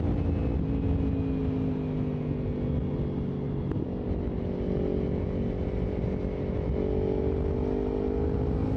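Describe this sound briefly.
Kawasaki Ninja 300's parallel-twin engine running under way, its pitch rising and falling as the rider accelerates and eases off, over a low rumble of wind and road noise.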